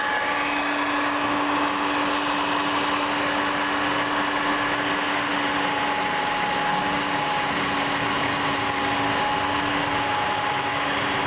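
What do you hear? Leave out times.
Stanley SB90 belt sander, turned upside down as a bench sander, spins up at its lowest speed setting. It runs with a steady motor whine and belt noise while a small wooden block is sanded on the belt.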